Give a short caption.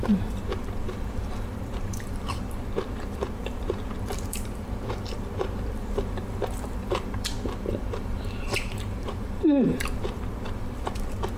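A person biting and chewing boiled okra with a steady run of short wet mouth clicks and crunches.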